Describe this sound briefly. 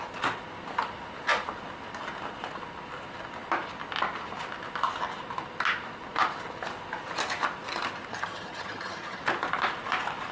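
A square of origami paper being folded by hand: irregular crackles and rustles as the paper is bent and the creases are pressed.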